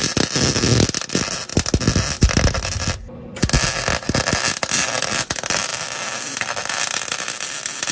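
Wire-feed welder arc crackling steadily as a bead is run on a steel rock slider. The arc stops for a moment about three seconds in, then strikes again and carries on.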